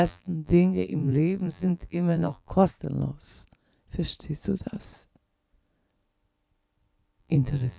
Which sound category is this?
Sound effects > Human sounds and actions